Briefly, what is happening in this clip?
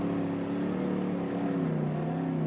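Race car engine heard from inside the cabin while ice racing, revving up and easing off several times as its pitch rises and falls.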